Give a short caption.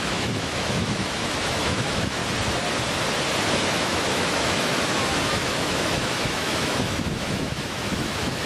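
Waterfall cascading over rock ledges.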